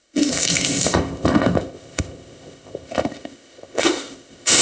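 Kitchen handling sounds: fruit and clear plastic containers clicking and knocking as fruit is set down and tipped in, with one sharp click about four seconds in. Then a loud rush of running water starts near the end.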